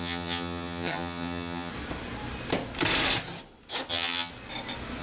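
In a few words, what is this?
power ratchet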